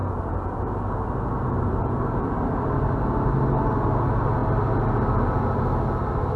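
MBTA commuter rail train rolling past: wheels running over the rails as the coaches go by. The diesel locomotive at the rear follows, and its low engine hum makes the sound louder from about a third of the way in.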